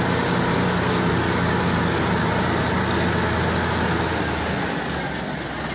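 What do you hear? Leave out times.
Tractor engine running steadily under load while driving a four-row cotton-stalk shredder, heard from inside the cab.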